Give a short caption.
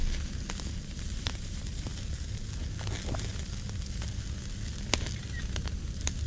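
Steak sizzling as it hits a buttered grill over a hot wood fire, with scattered sharp pops and crackles.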